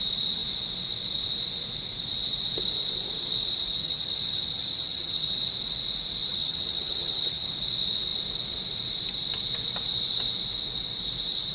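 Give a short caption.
Crickets trilling in a steady, unbroken chorus on one high note.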